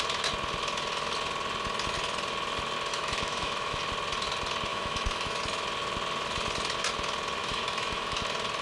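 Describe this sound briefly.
Film projector running.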